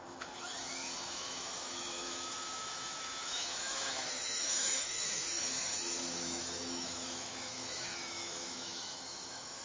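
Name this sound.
RC helicopter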